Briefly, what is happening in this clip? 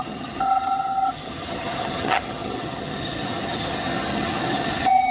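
Touch-tone beeps on a railroad radio scanner.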